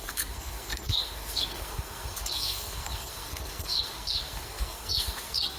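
A small bird chirping over and over in short falling notes, with light clicks and knocks from hand tools on a chainsaw being put back together, and a dull thump near the end.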